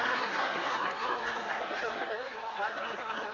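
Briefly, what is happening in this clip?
Sitcom studio audience laughing: one long, unbroken laugh from many people.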